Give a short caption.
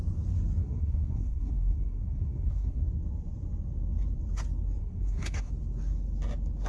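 Low, steady rumble of a car rolling slowly, heard from inside the cabin.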